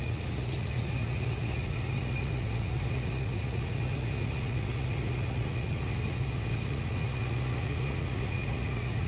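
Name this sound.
car engine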